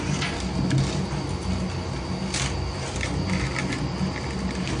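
Plastic extruder gears in a Voron 3D printer toolhead turning, checked for binding: a faint, uneven low whirr with a few light clicks, the sharpest near the end.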